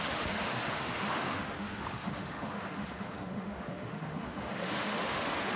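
Small sea waves breaking and washing up a sandy beach, the surf swelling in surges, with a louder wash about five seconds in.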